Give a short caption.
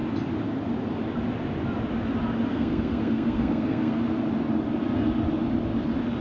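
Airbus A320 jet engines during a landing.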